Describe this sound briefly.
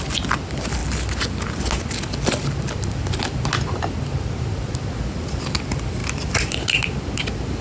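Slime being handled.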